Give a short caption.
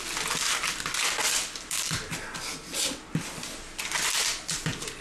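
A cardboard trading-card hobby box being opened and its foil card packs handled: papery rustling and crinkling, with a few light knocks against the table.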